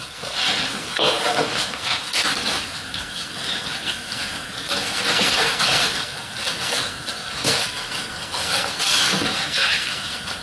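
Rigid foam sheets being slid and pressed against each other and the board by hand, giving irregular scraping and rustling with a few light knocks.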